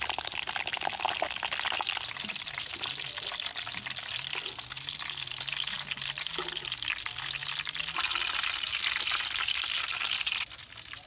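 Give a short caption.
Oil sizzling and crackling as a battered whole chicken deep-fries in a steel wok.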